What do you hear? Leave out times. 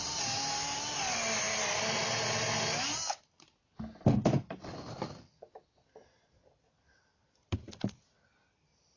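Cordless drill-driver running under load in timber.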